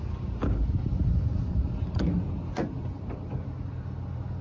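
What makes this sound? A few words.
compartment door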